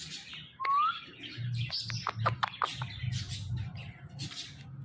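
Indian ringneck parakeet chirping and chattering: a short rising whistle about half a second in, then a quick run of short, sharp chirps and squeaks.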